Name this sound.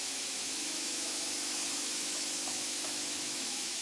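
moulding press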